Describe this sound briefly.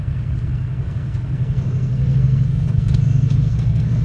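Diesel locomotive engine of a loco-hauled passenger train droning steadily as the train pulls away, heard from inside a passenger coach.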